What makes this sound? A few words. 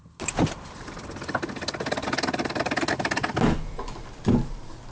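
drill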